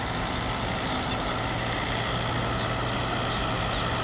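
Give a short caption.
Cab tractor with a mower cutting tall weeds.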